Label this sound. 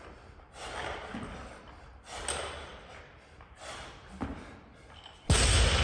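breathing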